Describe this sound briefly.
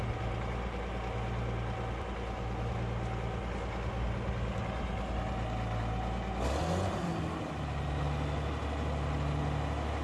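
Steiger four-wheel-drive tractor's diesel engine idling.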